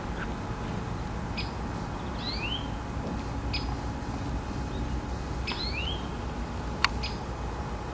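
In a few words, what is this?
bird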